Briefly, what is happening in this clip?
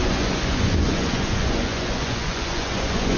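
Steady rain with low rolling thunder underneath.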